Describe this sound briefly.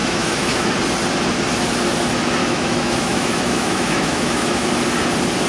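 Tritech airless paint sprayer running continuously: a steady motor hum under the hiss of the spray gun atomising the coating.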